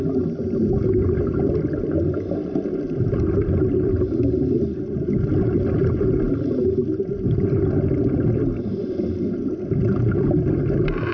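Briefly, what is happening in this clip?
Underwater ambience picked up by a camera below the surface: a steady, muffled low rumble and churning of water with bubbling, and nothing much above the low range.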